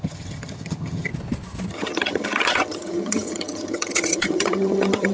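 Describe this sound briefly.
Plastic refrigerator shelves, drawers and door bins being handled: a run of clicks, knocks and clatters over a low steady hum.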